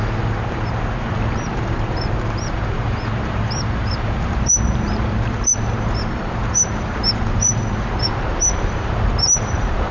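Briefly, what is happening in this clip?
Young otters squeaking.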